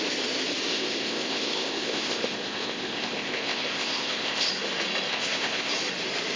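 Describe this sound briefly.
Freight cars of a Florida East Coast Railway train rolling past, steel wheels running over the rails.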